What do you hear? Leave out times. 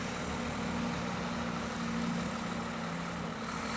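Trams rolling on street track amid road traffic. First comes an Oslo SL79 tram.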